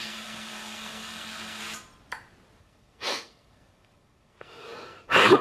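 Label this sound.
drone motor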